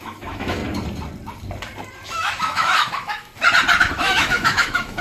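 Chickens clucking, repeated calls growing busier and louder in the second half.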